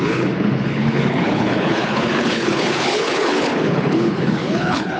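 Monster truck's supercharged V8 running hard at high revs, loud and continuous, as the truck launches over a dirt jump.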